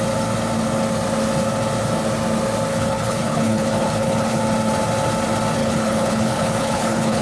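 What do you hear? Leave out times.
John Deere 1470 combine harvester running steadily while cutting wheat: a continuous drone with a steady whine.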